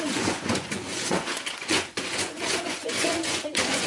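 Voices talking in a small kitchen, with a few sharp knocks as frozen food packets are put away in a freezer.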